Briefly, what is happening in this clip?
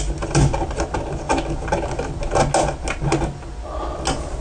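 Irregular small clicks and taps of a small flathead screwdriver and fingers working a relay terminal screw as a wire is clamped into a controller's terminal block, over a low steady hum.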